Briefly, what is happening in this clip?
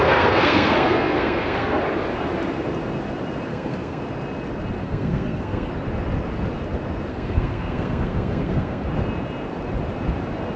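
Jet airliner noise from a Boeing 737-800's CFM56 engines.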